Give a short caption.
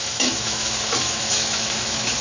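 Chopped garlic sizzling in hot oil in a metal wok, with sharp clicks and scrapes of metal tongs stirring it against the pan at irregular intervals.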